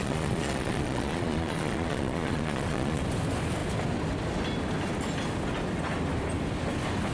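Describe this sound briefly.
Maryland Midland freight train's cars rolling past, a steady rumble with the steel wheels clicking over the rail joints.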